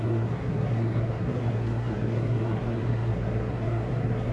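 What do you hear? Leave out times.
Steady low machine hum with a faint hiss.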